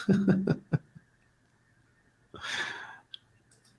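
A man's short laugh, a few quick chuckles in the first second, followed about two and a half seconds in by a breathy exhale like a sigh.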